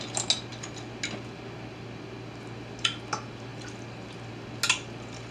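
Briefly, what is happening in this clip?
Metal spoon clinking and scraping against a stainless steel mixing bowl as moist bread stuffing is stirred, in irregular clinks.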